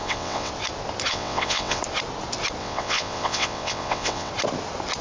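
Scandi-ground Condor Woodlaw bushcraft knife shaving a stick with short, controlled carving strokes: a quick run of crisp scraping clicks, about three or four a second.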